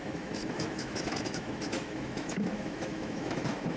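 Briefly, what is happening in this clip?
Irregular light clicks, knocks and metallic clinks of hands and tools working on parts inside a van's engine bay.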